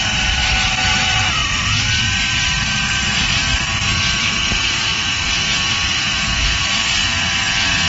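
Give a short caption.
Celestron Astro Fi telescope mount's drive motors slewing to a go-to target: a steady electric whine.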